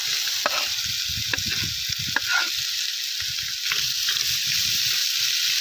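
Diced potato, onion and carrot sizzling in butter in a hot cast-iron kazan. At first the last cubes drop in off a wooden board, then a metal slotted spoon scrapes and clinks against the pot as it stirs them.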